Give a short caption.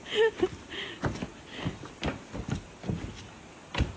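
Footsteps climbing wooden stairs and onto a wooden deck.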